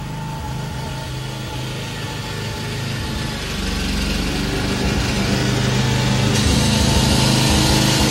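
A low, steady engine-like running sound that slowly grows louder.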